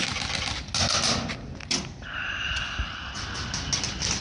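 Airsoft guns firing in rapid bursts: quick runs of sharp cracks through the first second and a half, and more shots near the end. In between, a steady high tone lasts about two seconds.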